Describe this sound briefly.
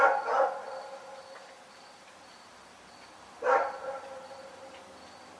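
A dog barking in short outbursts.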